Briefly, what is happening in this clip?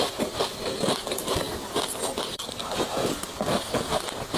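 A person chewing a mouthful of dry sesame seeds: a dense, fast crackling crunch.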